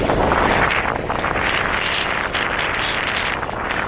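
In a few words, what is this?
footsteps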